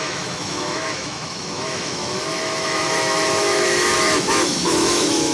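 Reading & Northern 425, a 4-6-2 steam locomotive, passing close at speed: its chime whistle blows in long blasts with brief breaks, over loud steam exhaust and hiss that grows as it comes alongside.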